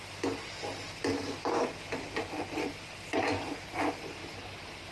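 Metal spoon knocking and scraping against a steel kadai while fried papad is lifted out of the oil: a string of irregular clinks, the loudest about three and a half seconds in.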